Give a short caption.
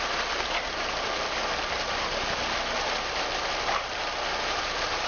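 Open fire hydrant gushing at full flow: a steady rushing spray of water hitting the street.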